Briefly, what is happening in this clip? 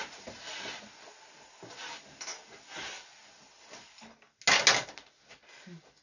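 Clothes iron being worked over laundry on a table.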